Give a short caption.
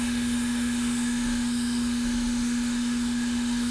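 Hot air rework gun blowing steadily onto a surface-mount MOSFET to melt its solder for desoldering: an even rush of air with a steady hum.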